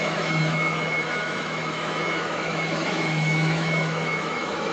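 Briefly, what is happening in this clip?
Royal commercial upright vacuum cleaner running steadily as it is pushed back and forth over carpet: a constant motor hum with a thin high whine over it.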